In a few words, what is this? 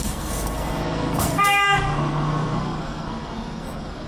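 horn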